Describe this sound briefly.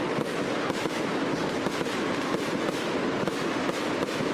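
Fireworks display of cake batteries firing, a rapid, unbroken stream of shots and aerial bursts with no pauses.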